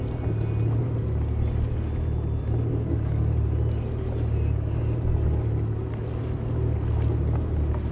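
Jet ski engine idling, a steady low rumble, with the sea sloshing around the hull.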